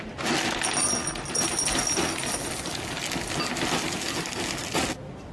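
A dense rattling clatter of many small hard pieces, with faint high ringing, that stops suddenly about four and a half seconds in.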